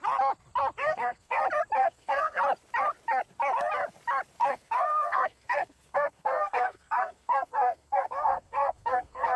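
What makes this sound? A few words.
beagle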